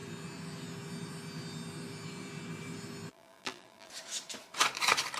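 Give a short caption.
A Foreo facial cleansing brush buzzes steadily.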